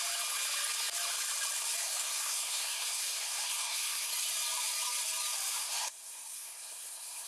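MIG welding arc crackling and sizzling steadily as a fillet weld pass is run. It breaks off suddenly about six seconds in, and a quieter crackle follows that grows louder near the end.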